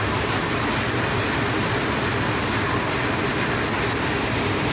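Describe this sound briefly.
MAN Roland 306 HOB six-colour perfecting sheetfed offset press running: a loud, steady mechanical clatter of the printing units.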